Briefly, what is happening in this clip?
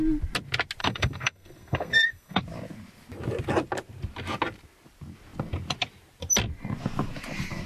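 Bedding and blankets rustling as they are shifted and spread out in a small car cabin, with irregular knocks and clicks as a hinged wooden panel beside the bed is moved.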